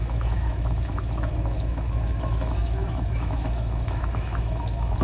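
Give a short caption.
Beef stew simmering in a frying pan: small bubbling pops and drips from the sauce over a steady low hum.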